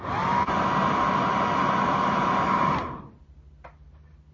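Handheld hairdryer switched on, its motor whine rising quickly to a steady pitch over the rush of air. It runs for about three seconds, then is switched off and winds down.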